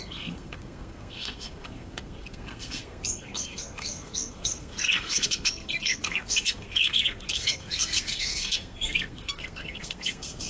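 Budgerigars chirping, a few scattered calls at first, then a quick run of short repeated chirps, turning busier and louder about halfway through.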